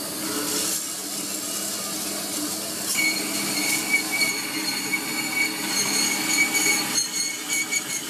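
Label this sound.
bandsaw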